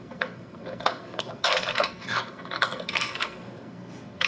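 Steel bolt and spacers clinking and rattling against the aluminium jack plate bracket as the bolt is slid out by hand. Scattered light clicks give way to a denser run of jingling clinks in the middle, with one sharp clink near the end.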